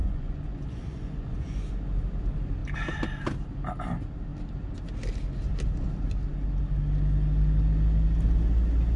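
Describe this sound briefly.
Car driving in expressway traffic, heard from inside the car.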